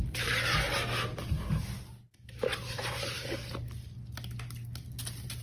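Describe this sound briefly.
Thick wet paste of Ajax cleanser powder being squished by hand and scraped and poured out of a plastic tub, in irregular bursts of wet, crackly squishing with many small clicks.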